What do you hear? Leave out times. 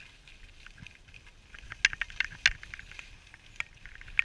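Skis sliding and scraping over snow on a downhill run, with a low rumble and scattered sharp clicks and knocks.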